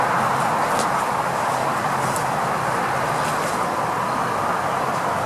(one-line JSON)
{"title": "Fonsorbes, France - Garden sounds in peri-urban areas", "date": "2015-09-10 18:50:00", "description": "Between road and gardens the sounds of my district in the twilight", "latitude": "43.54", "longitude": "1.23", "altitude": "200", "timezone": "Europe/Paris"}